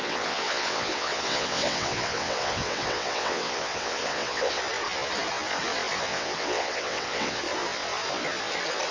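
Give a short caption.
Steady rush of shallow river water flowing over a stony bed, with faint splashes of water being scooped and thrown.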